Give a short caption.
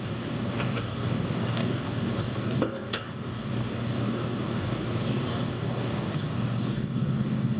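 Steady mechanical hum with a strong low tone, broken by a few sharp clicks as a screwdriver drives the access-panel screws back into the air conditioner's sheet-metal cover.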